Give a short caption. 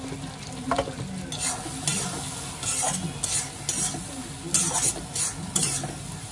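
Chicken frying in a pan with spice paste, sizzling steadily while a spoon stirs and scrapes it against the pan in two spells of quick clattering strokes, with a quieter stretch between them.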